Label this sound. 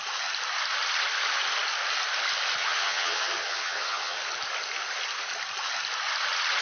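running water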